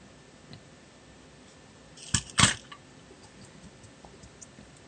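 Two sharp clicks a fraction of a second apart, then a few faint ticks: small hand tools and a potentiometer being handled at a bench vise.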